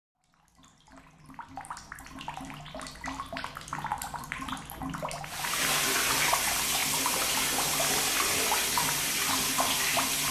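Water dripping onto a tiled floor, sparse at first and growing denser. About halfway through, the shower starts running with a steady hiss, over a low pulsing hum.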